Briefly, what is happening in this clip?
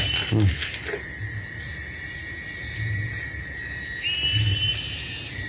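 Insects calling in a steady high-pitched chorus, several overlapping tones that shift in pitch now and then.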